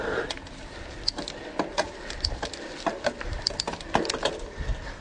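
Mountain bike rattling over a rough trail: irregular clicks and knocks from the bike over steady tyre and ground noise.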